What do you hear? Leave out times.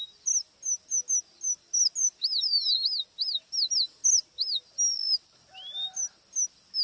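Red avadavat (strawberry finch) singing.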